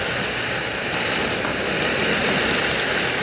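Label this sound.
firework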